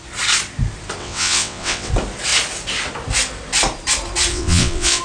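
Knife cutting a peeled apple held in the hand into chunks: a run of short, crisp cuts about two or three a second, with a few soft low knocks.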